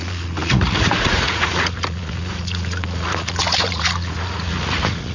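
A released largemouth bass splashing into the water beside a kayak: sharp splashes about a second in and again near four seconds, over a steady low rumble of wind on the microphone.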